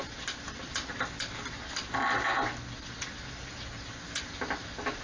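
Irregular sharp clicks of a hand lighter as it tries to light a small portable propane grill's burner, with a short, louder rush of noise about two seconds in.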